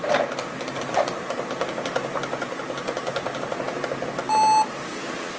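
Lenovo ThinkPad T520 starting up: a few key clicks, then faint rapid ticking, then, about three-quarters of the way through, one short steady beep from the laptop's speaker. The beep acknowledges the ThinkVantage key and calls up the Startup Interrupt Menu.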